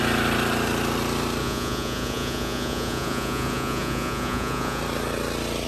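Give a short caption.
Walk-behind lawn mower engine running steadily while mowing grass, its pitch wavering slightly as the load changes.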